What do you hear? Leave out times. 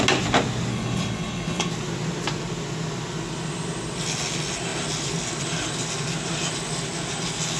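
Traxxas TRX-4 RC crawler on a 3S battery, its electric motor and geared drivetrain whining steadily as it crawls over wooden slats.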